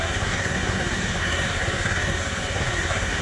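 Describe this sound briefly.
Homemade tank's engine running steadily.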